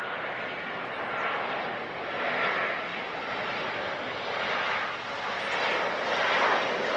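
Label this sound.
jet airliner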